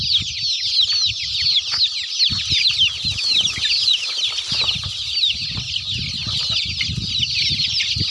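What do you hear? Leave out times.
A large flock of young native chickens peeping without a break, a dense chorus of many short, high, falling calls. Low rumbles come and go underneath.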